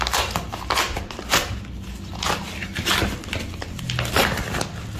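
Packaging, a padded mailing envelope, crinkling and rustling as it is handled: a string of short, irregular crinkles.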